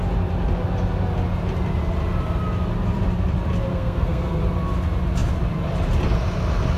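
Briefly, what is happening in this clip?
Volvo B9TL double-decker bus heard from inside while driving.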